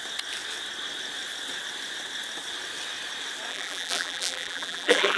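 Steady high chirring of night insects throughout, with a few soft clicks and a brief louder rustle and clatter about four and a half seconds in.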